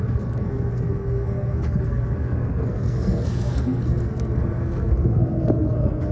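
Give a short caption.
Electric limited express train heard from inside a car, running into a station and braking: a steady rumble of wheels on rail under electric motor tones that fall steadily in pitch as it slows.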